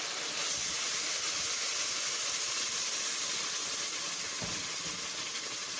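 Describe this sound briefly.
Hot sugar syrup poured onto semolina roasted in oil in a metal pan.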